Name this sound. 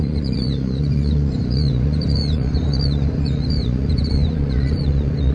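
bird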